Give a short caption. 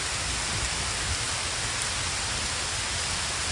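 Steady rain sound: an even hiss with a low, flickering rumble underneath.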